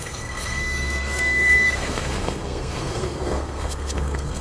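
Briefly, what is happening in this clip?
Metal detector signal tones.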